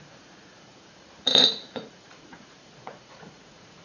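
A short clatter with a brief ring about one and a half seconds in, then a few faint ticks: frozen sloes and a metal box grater being handled.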